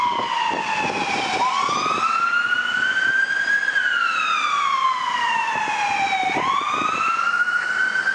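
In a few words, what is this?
fire engine siren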